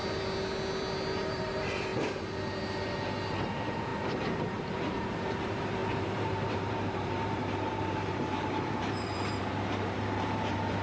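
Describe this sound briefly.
BelAZ 75710 haul truck's twin diesel engines running with a deep, steady drone over a steady hum of heavy mining machinery.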